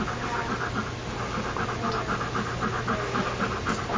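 Adult German Shepherd panting quietly in a quick, even rhythm.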